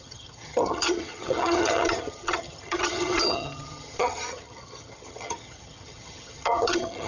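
Socket ratchet clicking in two quick runs as the valve-cover bolts are tightened down. Between the runs come a few sharp metallic clinks of the tool on the bolts.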